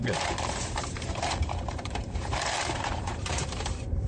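Fast-food paper bag and wrapper rustling and crackling as it is searched through by hand, with a louder rustle about three-quarters of the way in.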